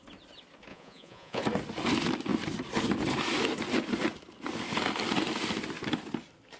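Plastic feed bag rustling and crackling as a scoop digs into chick feed crumbles, for about five seconds, with a few faint chick peeps near the start and the end.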